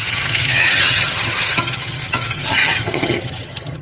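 Paneer masala dosa frying on a hot tawa: a steady sizzling hiss that swells briefly about a second in and again near the end.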